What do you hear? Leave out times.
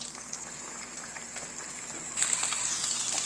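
Ham, onion and eggs frying in a pan.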